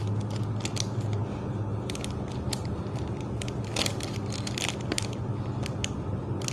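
A plastic spice packet of ground black pepper crinkling and crackling as it is shaken and tapped over a bowl of yogurt. It makes irregular crisp clicks, clustering more thickly about four and five seconds in and again near the end.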